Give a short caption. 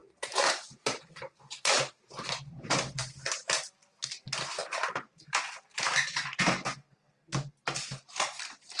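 Plastic wrap and a card pack's wrapper crinkling and tearing as a hockey card box and its pack are opened by hand. There are many short crackles.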